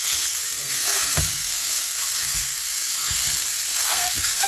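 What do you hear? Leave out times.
Ground meat sizzling as it fries in a hot stainless-steel pan, with a silicone spatula stirring and scraping it and knocking a few times against the pan.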